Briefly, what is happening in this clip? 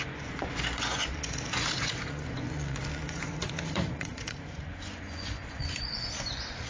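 Aluminium foil crinkling and a large kitchen knife tapping and scraping as roasted lamb meat is pulled off the bone: scattered clicks and short rustles.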